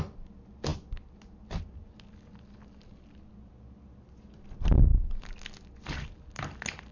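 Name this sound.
slime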